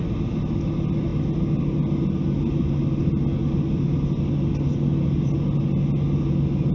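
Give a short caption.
Boeing 737-800's CFM56-7B turbofan engines running at low taxi power, heard inside the cabin over the wing.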